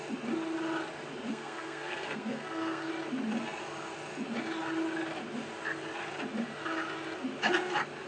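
Stepper motors of the Celeritas high-speed 3D printer whining as the print head makes quick moves across the bed. The pitch jumps to a new note with each move, and there is a short louder rattle near the end.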